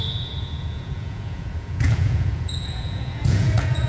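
A volleyball struck by hand on a serve, a sharp smack about three and a half seconds in, with another ball hit about two seconds in. Short high sneaker squeaks on the hardwood and low players' chatter echo around the gym.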